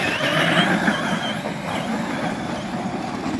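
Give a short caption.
Traxxas X-Maxx 8S electric RC monster trucks being driven hard.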